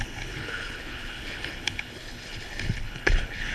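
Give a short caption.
Snowboard sliding and carving down groomed snow, with wind rushing over the action camera's microphone.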